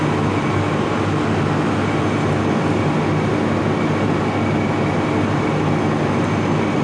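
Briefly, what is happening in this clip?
Steady low hum of kitchen machinery.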